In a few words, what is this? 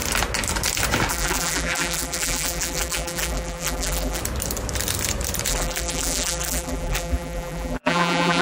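plastic wrapper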